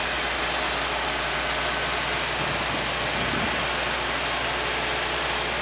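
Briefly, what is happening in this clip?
Wheeled excavator's diesel engine running steadily as it sets paving slabs with a vacuum lifter.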